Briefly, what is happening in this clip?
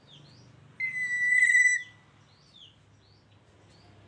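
Black-naped oriole calling.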